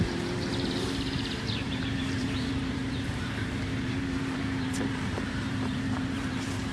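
Outdoor country ambience: a steady low hum throughout, with a short, rapid high bird trill about a second in and a few faint clicks.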